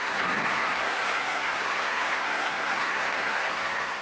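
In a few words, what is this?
audience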